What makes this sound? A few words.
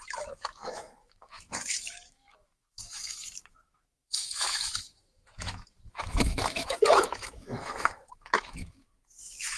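liquid pouring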